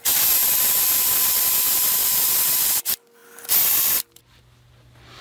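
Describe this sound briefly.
Cordless drill with a number 6 bit boring into a cast-iron engine block.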